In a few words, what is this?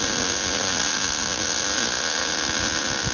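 welder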